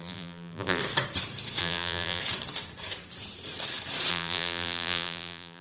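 Wrapping tissue paper rustling and crinkling in a cardboard shoebox as it is pushed aside and the shoes are handled, in several bouts that die down about five and a half seconds in.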